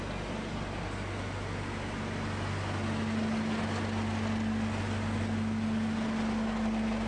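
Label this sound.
diesel locomotive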